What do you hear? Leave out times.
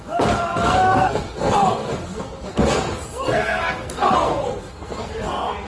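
Several dull thuds and slams of wrestlers' bodies hitting the wrestling ring's mat and ropes.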